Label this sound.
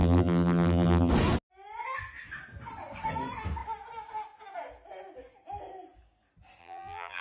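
vehicle, child laughter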